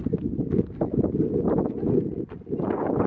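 Wind buffeting the camera's microphone: a loud, uneven low rumble that rises and falls in gusts.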